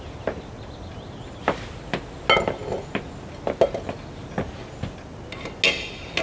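Footsteps at about two a second, then light metallic clinks and knocks as a metal fireplace screen is handled. The loudest is a sharp clink with a short ring about five and a half seconds in.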